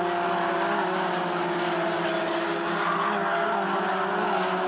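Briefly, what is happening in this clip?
Peugeot 208 race cars running hard on track, their engine notes rising and falling with revs and gear changes.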